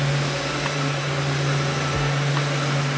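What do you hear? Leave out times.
Omni PLite CNC router running its homing cycle: a steady machine hum with a few soft low knocks.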